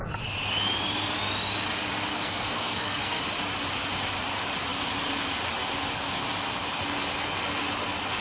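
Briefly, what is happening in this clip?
EXI-450 electric 450-size RC helicopter running.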